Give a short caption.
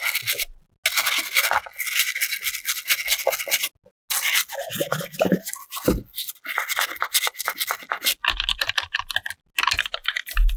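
Scrubbing and rubbing on a hard plastic part.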